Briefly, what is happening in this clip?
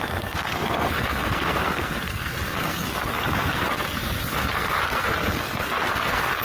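Wind buffeting the microphone of a moving vehicle, with road noise underneath.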